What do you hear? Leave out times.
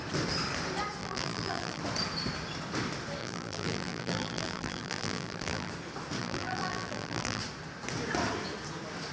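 Boxing gloves thudding again and again as punches land, with voices in the background.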